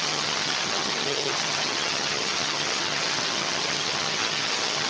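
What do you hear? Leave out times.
Water of a small rocky stream cascading over boulders and rock slabs, a steady, even rush.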